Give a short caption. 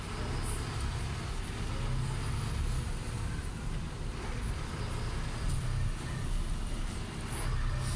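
Volvo B7TL double-decker bus with its 7.3-litre engine running on the move, heard from inside the passenger cabin: a steady low engine drone mixed with road rumble.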